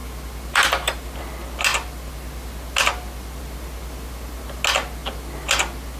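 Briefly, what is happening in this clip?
Computer keyboard keystrokes, sparse and irregular: single key presses and a few short quick runs of keys, over a faint low steady hum.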